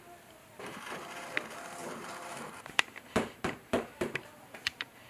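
Fingers tapping the face of a freshly stretched photo canvas on its wooden stretcher frame: a quick, irregular run of light taps starting about two and a half seconds in. The sound of the taps is the check on whether the canvas is stretched tight enough.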